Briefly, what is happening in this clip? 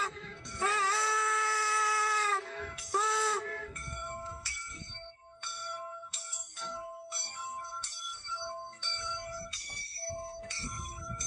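Union Pacific No. 119 replica 4-4-0 steam locomotive sounding its steam whistle in two long blasts and a short one.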